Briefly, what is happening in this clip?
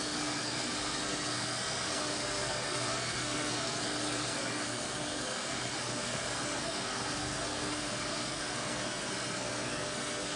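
Holztek HT-R3 three-head CNC nesting router running steadily, its spindles and dust extraction giving a continuous hiss with a few held tones as the gantry travels over the board.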